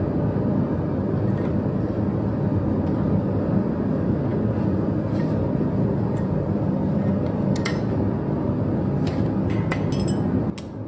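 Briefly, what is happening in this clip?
A steady rushing noise.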